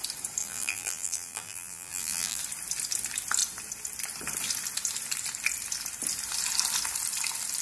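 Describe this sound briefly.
Stuffed bitter gourds frying in hot oil in a shallow pan: a steady sizzle with many small crackling pops.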